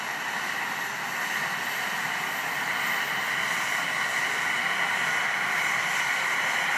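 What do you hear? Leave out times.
Eurocopter EC135 rescue helicopter starting up on the ground: the turbine whine climbs steadily in pitch and grows louder as the engines spool up and the rotor comes up to speed.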